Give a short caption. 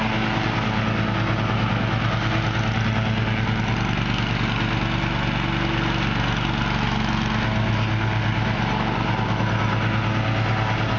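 Cub Cadet i1050 Time Saver zero-turn rider's 25 HP engine running steadily as the mower drives and turns on the lawn.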